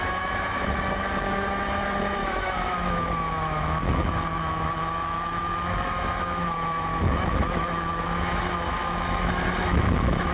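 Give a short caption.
Rotax Mini Max 125cc two-stroke kart engine heard from on board under racing load, its pitch climbing as it accelerates and dropping each time the driver lifts for a corner, several times over.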